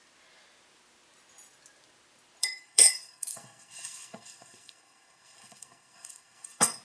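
A few sharp clinks of a metal spoon and hands against glass bowls, each with a short ring, the loudest about three seconds in and another near the end, as a spoonful of water goes into the flour and the dough is worked by hand. Faint rubbing of hands kneading dough in the bowl lies between the clinks.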